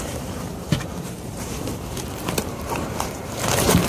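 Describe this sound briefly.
Plastic cling wrap crinkling and tearing as it is pulled off the roll and stretched tight around a freshly glued shoe.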